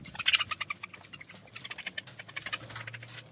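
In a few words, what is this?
rake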